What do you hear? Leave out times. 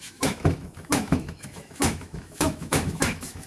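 Boxing gloves punching a freestanding torso-shaped training dummy.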